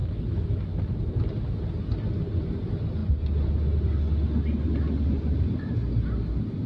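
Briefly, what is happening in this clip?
Steady low rumble of a vehicle driving on a road: road and engine noise with some wind, unbroken throughout.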